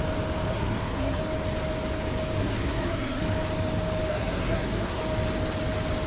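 Pond aerators running steadily: a constant motor hum with a thin steady whine over the rush of churned water.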